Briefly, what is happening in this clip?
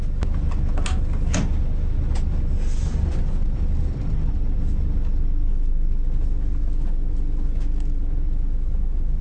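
Scania Omniexpress coach's diesel engine running.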